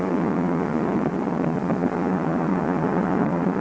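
Steady low rumble of outdoor city background noise, even and unbroken.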